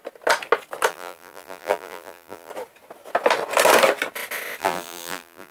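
Funko Pop cardboard box with a clear plastic window being opened by hand: scattered clicks and short rustles of the flaps and packaging, then a louder, longer rustle and scrape about three and a half seconds in as the figure and its plastic insert are pulled out.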